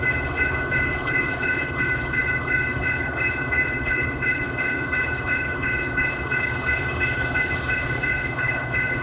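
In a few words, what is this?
crossing bell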